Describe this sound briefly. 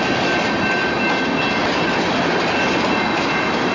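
Freight train of steel aggregate hopper cars rolling past, a steady, loud rolling noise of steel wheels on rail, with a faint steady high-pitched ring running over it.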